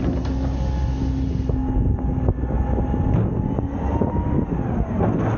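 Autocar/Heil front-loader garbage truck's engine and hydraulics running under load as the forks lower an emptied dumpster: a steady low rumble with a held tone and fainter shifting higher tones, broken by several metal clanks and knocks.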